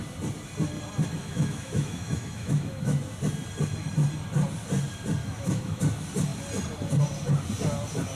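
Steam locomotive working a train, its exhaust chuffing in an even rhythm of about three beats a second over a steady hiss of steam.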